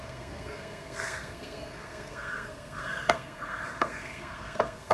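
Crows cawing repeatedly, starting about a second in. In the second half there are four sharp clicks, which are the loudest sounds.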